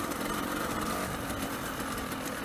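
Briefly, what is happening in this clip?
Dirt bike engine running under way on a rough trail.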